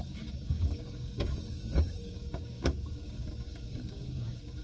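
A few sharp knocks and clicks, three standing out about one, one and a half and two and a half seconds in, over a low steady rumble: people shifting about on a fishing boat deck.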